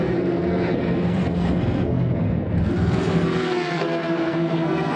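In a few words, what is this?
race car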